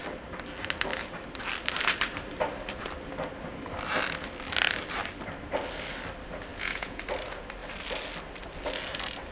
Going up the escalator in the Musée d'Art Moderne et Contemporain in Strasbourg on a sunday at noon. The escalator appeared as the heart of the museum as its characteristic rythmical sound was audible almost everywhere in the building. From the escalator you turn right and cross a transition profile connecting two types of flooring. When you step on the profile the plastic material emits various kinds of squeaky sounds. Recorded with an Olympus LS 12 Recorder using the built-in microphones. Recorder hand held, facing slightly downwards.